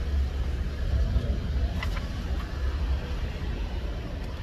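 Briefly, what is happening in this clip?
Ford E150 van's engine running as a steady low rumble, heard from inside the cabin.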